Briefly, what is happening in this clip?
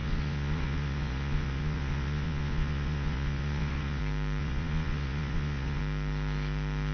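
Steady, faint electrical mains hum with several even overtones, unchanging throughout.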